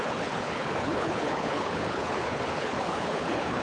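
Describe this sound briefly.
A babbling spring snowmelt stream: a steady, even rush of flowing water with no breaks.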